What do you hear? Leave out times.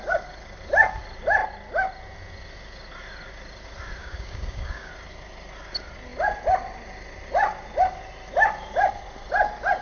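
A dog barking repeatedly in quick runs of three to five barks, with short pauses between the runs.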